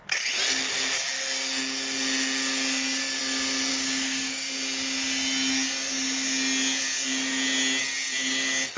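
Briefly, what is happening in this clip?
DeWalt DCG414 cordless angle grinder running loud and steady in three long runs.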